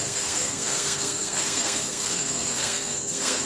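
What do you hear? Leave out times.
A blackboard duster rubbing chalk off a blackboard in repeated wiping strokes, over a steady high-pitched tone.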